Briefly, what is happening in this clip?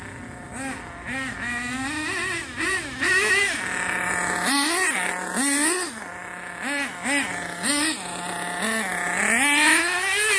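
Thunder Tiger EB4 S3 nitro buggy's .28 Pro two-stroke glow engine running on 16% nitro, revving up and down in quick throttle blips as the car is driven.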